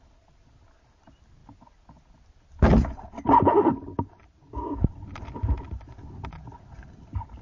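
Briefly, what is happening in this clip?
Water noise picked up by an underwater camera on a speargun as the spearfisher swims: low sloshing and rumbling with clicks.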